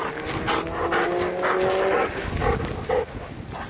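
A dog panting in quick, even breaths, about three a second. Under the first two seconds a faint droning tone slowly rises in pitch.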